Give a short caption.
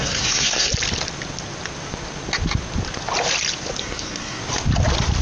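Soft splashes and sloshes of shallow water being waded through, in a few separate bursts.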